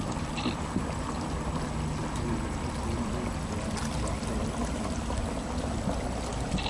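Steady rush of a shallow creek running over gravel, with a couple of short knocks about half a second in.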